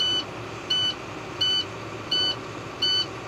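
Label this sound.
warning buzzer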